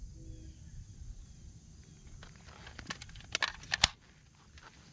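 AR-15 service rifle being loaded: a cluster of sharp metallic clicks about three seconds in, ending in one loud clack a second later.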